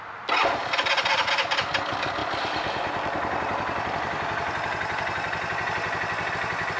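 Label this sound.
ATV engine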